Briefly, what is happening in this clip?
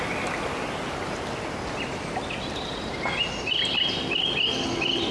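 Small songbirds singing in conifer forest.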